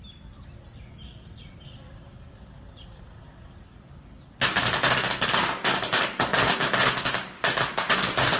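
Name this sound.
firecrackers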